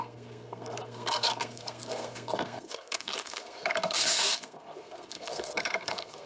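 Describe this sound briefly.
Cordless power driver spinning bolts out of an aluminium drop-box housing in short bursts, about eight in a row.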